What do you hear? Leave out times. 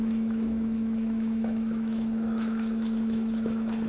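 Hydraulic waste press running with a steady, even hum at one pitch while its ram compacts mixed waste. Scattered cracks and clinks come from plastic and glass bottles being crushed and shifted.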